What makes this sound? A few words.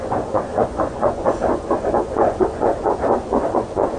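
steam locomotive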